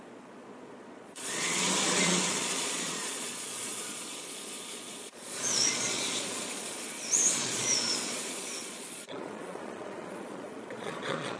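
A jeweler's rotary handpiece spinning a rod of carving wax while a flat graver cuts it, a loud steady whirr with brief high squeals from the cutting. Near the end, quick, regular strokes of a hand file on wax.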